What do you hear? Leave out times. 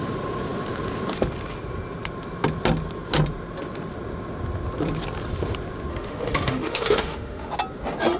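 Portable gas stove burner hissing steadily under a foil-covered pan.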